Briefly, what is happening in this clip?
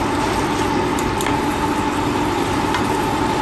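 Canned fish, greens and sauce simmering and bubbling in a pan on the hob, with a steady hum beneath.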